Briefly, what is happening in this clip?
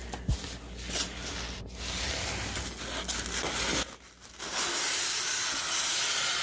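Styrofoam packing squeaking and scraping against styrofoam and cardboard as it is pulled out of a packing box, in stretches broken by short pauses. It makes a nails-on-a-chalkboard grating sound.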